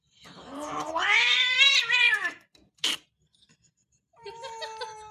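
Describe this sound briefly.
Domestic cat yowling: three long, drawn-out calls. The first two are loud.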